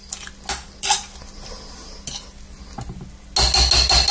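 Metal fork stirring beaten egg with mashed potato and cabbage in a glass bowl: a few light clicks, then near the end a quick run of about six ringing clinks of the fork against the glass.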